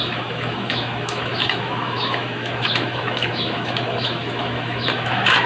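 Eating sounds of a person chewing chicken close to the microphone: wet mouth clicks and smacks, a sharp click every half second or so, over a steady low hum.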